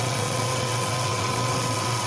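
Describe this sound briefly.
Vertical milling machine running with a steady low hum and a steady whine, its table traversing under the spindle.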